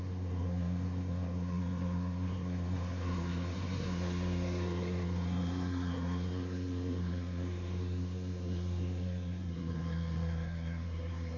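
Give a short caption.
Compact tractor engine running steadily at working speed, its pitch shifting slightly as the machine, fitted with a front snowblower, clears snow.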